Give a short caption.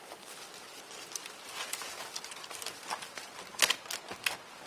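Dry fallen leaves rustling and crackling underfoot while dead sticks are handled and leaned into a stick-wall shelter frame.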